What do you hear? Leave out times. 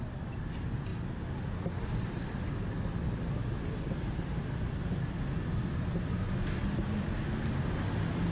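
Road traffic with a motor vehicle's engine pulling away.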